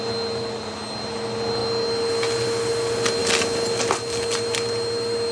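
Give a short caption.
Bissell upright vacuum cleaner running steadily with a high motor whine as it picks up fluff and crunchy granules from carpet.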